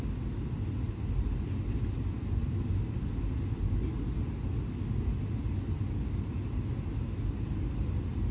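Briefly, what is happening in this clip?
Steady low rumble of a VIA Rail passenger train, heard on board, with no distinct events.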